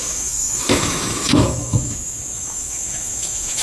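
A few light knocks of a soldering iron and a tube of solder being put down on a wooden workbench, about a second in and again near the end, over a steady high hiss.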